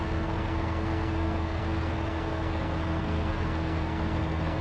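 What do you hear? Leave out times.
Airtime Cygnet ultralight trike's pusher engine and propeller pulling hard on takeoff and climb-out.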